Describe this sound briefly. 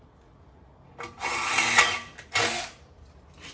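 Cordless drill drilling a small pilot hole into an aluminium gate post.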